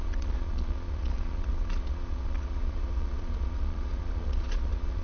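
Steady low electrical hum on the recording, with a few faint clicks from a computer mouse being used.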